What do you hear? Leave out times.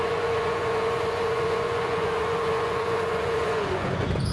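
Off-road 4x4's engine held at high, steady revs over a loud rushing noise.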